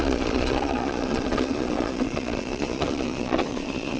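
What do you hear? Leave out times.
Mountain bike ride on a dirt trail: a steady rush of wind on the helmet-mounted microphone and tyre noise.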